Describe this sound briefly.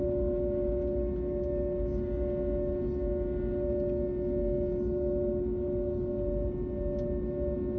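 Airbus A321neo's engines at taxi idle, heard inside the cabin: a steady low rumble with two strong, even hums, the higher one pulsing slightly, as the airliner taxis slowly.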